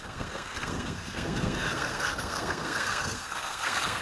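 Wind buffeting the microphone in uneven gusts: a rough rushing noise with low rumbling.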